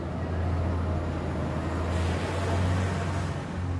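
A motor vehicle passing close by: a low engine rumble with tyre and road noise that swells to its loudest about two to three seconds in, then fades.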